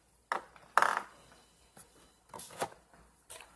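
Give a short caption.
Small plastic slime tubs and lids being handled, giving irregular clicks, taps and crackles in bursts with short pauses between them.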